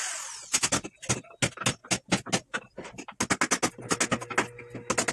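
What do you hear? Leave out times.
Wood chisel struck over and over with a hammer as it is driven into a wooden workpiece: sharp knocks in quick, irregular runs.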